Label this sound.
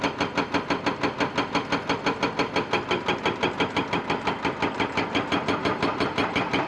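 hydraulic breaker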